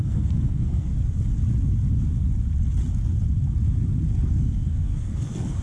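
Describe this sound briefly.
Wind buffeting the camera microphone, a steady low rumble, mixed with sea waves washing over shoreline rocks.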